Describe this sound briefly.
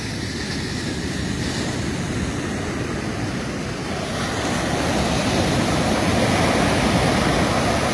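Ocean surf breaking and washing up a sandy beach, swelling in two long surges with a quieter lull between.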